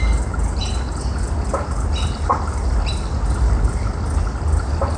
Soundscapes > Nature
A wet and froggy creek loop! With added serenade from the bugs. Not sure which specific one is making the sound, but I could see dragonflies everywhere. Recorded in summer in Victoria, Australia. Looped with REAPER
ambiance, Australia, bugs, creek, dragonfly, field-recording, frog, insects, loop, nature, summer